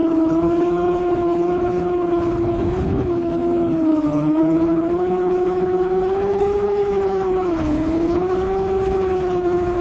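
FPV racing quadcopter's motors and propellers giving a steady high buzzing whine. The pitch sags briefly about three seconds in and again near eight seconds as the motor speed drops, then climbs back, with a low wind rush underneath.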